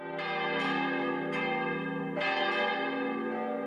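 Church bells ringing: four strikes in the first two and a half seconds, each ringing on and overlapping the next.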